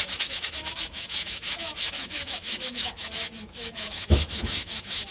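Emery paper rubbed rapidly back and forth along an aluminium tube, about five strokes a second, cleaning up the homemade reflector element of an antenna. A low thump about four seconds in.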